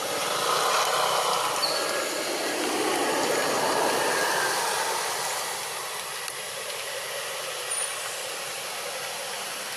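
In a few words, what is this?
engine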